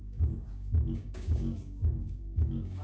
dauphinehof, dauphinestr. 40. 4030 linz
Linz, Austria, 16 January 2015, ~21:00